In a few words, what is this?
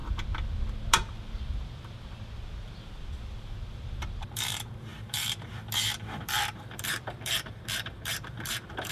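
ratchet wrench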